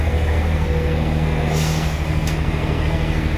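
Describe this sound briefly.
Peterbilt semi truck's Detroit diesel engine idling steadily.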